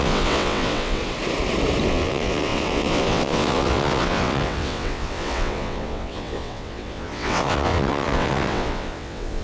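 Small waves breaking and washing up a sandy shore in shallow water, swelling and fading in surges, the biggest about seven and a half seconds in, with wind buffeting the microphone.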